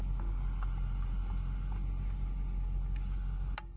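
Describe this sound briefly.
Caterpillar D6D crawler dozer's six-cylinder diesel running steadily under load as the dozer pushes a large oak stump, a loud continuous low rumble.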